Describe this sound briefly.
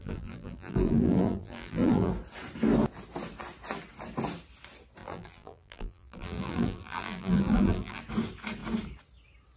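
Paper strip being peeled and torn by hand off a wall, in uneven rasping bursts with short pauses between pulls.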